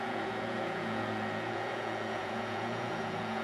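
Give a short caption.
Hot-air heat gun running steadily, its fan blowing hot air onto a layer of thickened epoxy resin to blow the white foam out into a lacy pattern.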